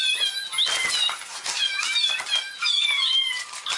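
Cat giving a rapid string of short, high-pitched chirps and mews.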